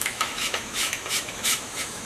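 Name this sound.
insulation paper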